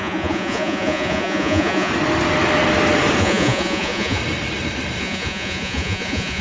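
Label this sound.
freight train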